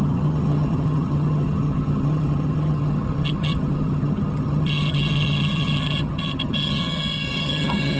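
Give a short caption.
Single-engine propeller airplane's piston engine and propeller running steadily on final approach, with rushing air.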